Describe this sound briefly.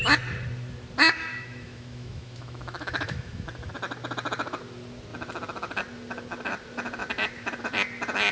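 Wood ducks calling.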